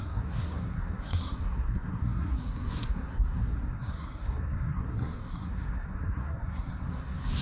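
A domestic cat purring close by, a low continuous rumble, with soft rustles recurring every second or so. One sharp thump comes about three seconds in.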